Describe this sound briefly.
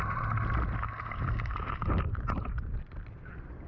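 Boat motor noise carried through the water, heard underwater as a steady low hum with a high whine.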